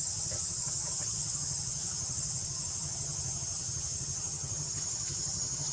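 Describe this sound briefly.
Steady, high-pitched chorus of insects droning without a break, over a steady low hum.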